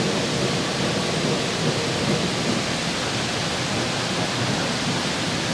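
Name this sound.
tram wheels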